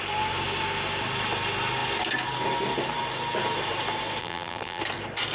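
A steady mechanical whir with a faint held tone and a few sharp clicks.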